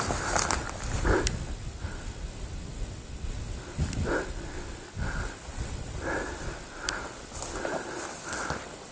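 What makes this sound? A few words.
footsteps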